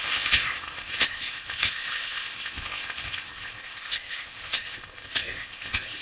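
Potato, green bean, carrot and Chinese sausage pieces sizzling in hot oil in a wok while a spatula stir-fries them, scraping and knocking against the wok at irregular moments. The vegetables are being stir-fried until half-cooked.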